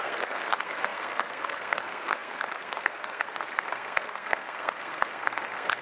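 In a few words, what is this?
audience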